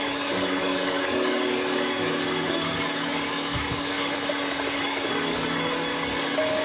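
Electric hand mixer running steadily, its beaters whisking beaten eggs in a bowl.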